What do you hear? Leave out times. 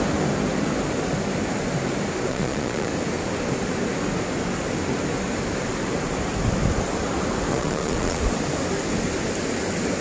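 A river rushing steadily, an even wash of water noise.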